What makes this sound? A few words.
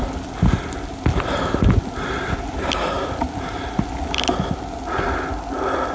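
breathing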